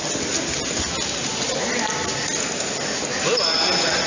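Echoing sports-hall ambience at a wrestling bout: indistinct voices in the background and scattered soft thuds of wrestlers' feet on the mat, with a brief louder squeak near the end.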